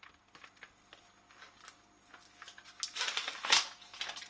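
Thin plastic food packaging crinkling and crackling as sliced ham is taken out and handled. It starts as a scatter of small clicks and grows into a louder rustle about three seconds in.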